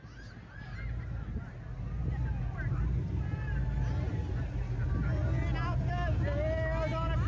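Lifted Jeep's engine running as it drives slowly past close by, a low rumble that builds from about half a second in and grows louder toward the end, with crowd voices over it.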